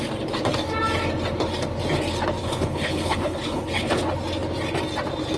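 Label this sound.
spoon stirring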